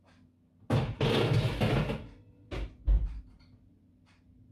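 Metal baking tray scraping and rattling as it slides into an oven for about a second, then two knocks as the oven door is shut. The second knock, about three seconds in, is the loudest.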